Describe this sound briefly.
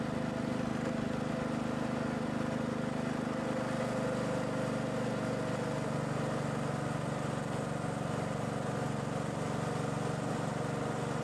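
Steady mechanical running noise of a miniature ride-on railway train, heard from aboard, with a humming drone that shifts pitch a couple of times.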